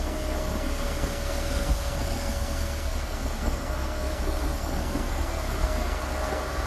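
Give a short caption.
Truck-mounted concrete boom pump and concrete mixer truck running while concrete is pumped into a foundation: a steady loud diesel drone with held, slightly wavering whining tones from the machinery.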